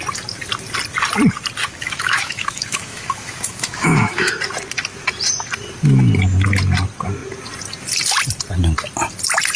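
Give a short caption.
Hands digging and squeezing into waterlogged mangrove mud after a sea worm's burrow: irregular wet squelches, drips and small splashes.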